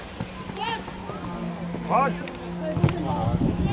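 Shouts and calls from players and spectators at an outdoor football match, with a few sharp thumps of the ball being kicked, the loudest about three seconds in.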